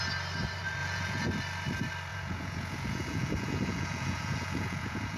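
Al-Ghazi tractor's diesel engine running steadily under load as it pulls a five-tine cultivator through the soil, with irregular low thuds over the drone.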